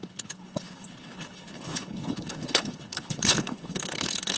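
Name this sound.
winch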